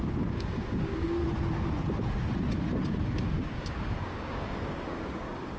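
Wind buffeting the microphone of a moving bicycle's camera, a steady low rumble, with road traffic behind it. A few faint, short high clicks come through now and then.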